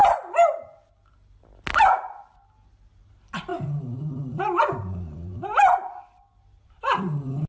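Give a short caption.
A dog barking in a play bow, an invitation to play: a quick pair of sharp barks, a single bark.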